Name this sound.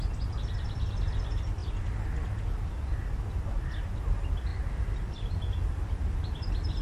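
siskin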